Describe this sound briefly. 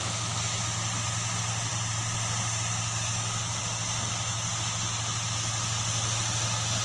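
An engine running steadily, a low even drone with no change in speed.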